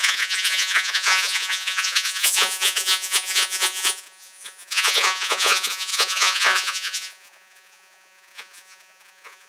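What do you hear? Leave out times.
Hand-twisted pepper grinder grinding black pepper: a couple of short bursts of fine crackling.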